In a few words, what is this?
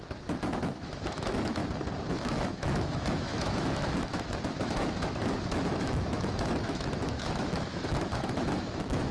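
fireworks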